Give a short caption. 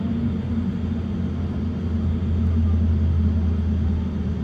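Steady low cabin drone inside an Airbus A350 taxiing, its Rolls-Royce Trent XWB engines running at idle thrust.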